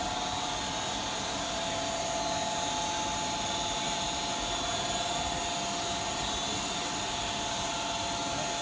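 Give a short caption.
Automatic rollover car wash running steadily, its blowers or motors making a constant rushing noise with a steady whine.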